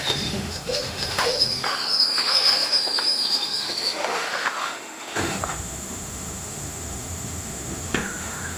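Birds chirping high, with scattered light clicks and knocks of handling. After a change about four and a half seconds in, a steady high-pitched hum with a few light clinks and a brief scrape.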